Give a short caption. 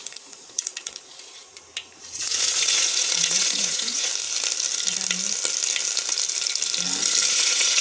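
Onions and garlic frying in hot oil in an aluminium pressure cooker.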